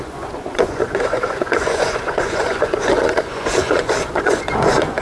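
Wooden spoon stirring a liquid strawberry ice cream mix in a metal bowl, knocking and scraping against the metal in quick, uneven strokes.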